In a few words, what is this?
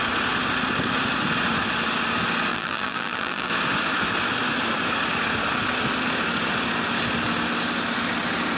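backup alarm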